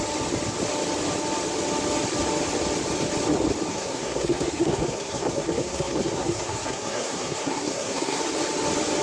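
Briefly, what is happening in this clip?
Christ automatic gantry car wash running on a car: a steady mechanical noise with a constant whine.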